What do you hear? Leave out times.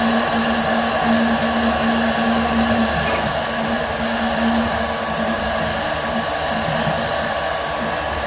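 RatRig V-Core 3 3D printer running mid-print: its cooling fans whir steadily with a constant airy whoosh.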